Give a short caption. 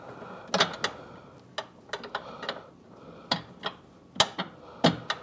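Irregular small metallic clicks and clinks of a steel washer and nut being handled and started by hand onto the threaded stud of a battery hold-down bracket.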